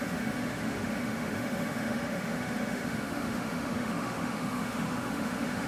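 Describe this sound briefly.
Steady buzzing hum of a pulsed DC TIG welding arc from an Avortec AV6X+ welder, laying a bead on a steel frame rail with filler rod.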